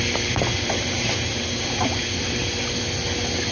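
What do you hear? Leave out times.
A long-handled dip net stirring pond water, giving faint water sounds over a steady hiss.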